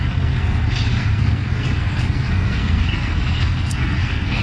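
Steady low rumble of background traffic or wind noise, with a couple of faint snips of scissors cutting red amaranth stems, about a second in and again near the end.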